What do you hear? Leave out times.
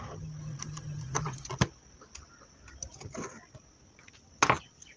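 Light clicks and taps of a clear plastic ruler being set down, slid and lifted on a card strip on a tabletop.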